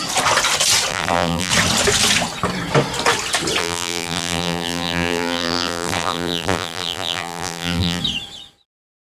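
Water splashing and pouring as dishes are washed by hand, with a few sharp clinks of metal utensils. A small bird chirps in quick repeated high notes through the second half, and all sound cuts off suddenly near the end.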